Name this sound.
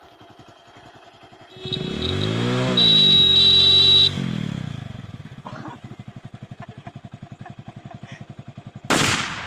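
firecracker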